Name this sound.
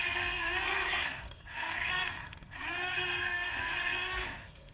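toy excavator motor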